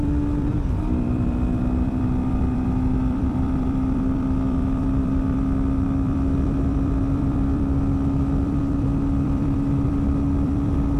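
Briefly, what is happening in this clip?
Royal Enfield Himalayan 450's single-cylinder engine pulling hard through the gears at full throttle toward top speed.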